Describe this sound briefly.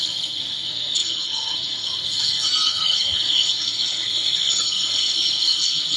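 Oxygen-gas cutting torch hissing steadily and loudly as it cuts through a steel pile, a high-pitched hiss that holds throughout.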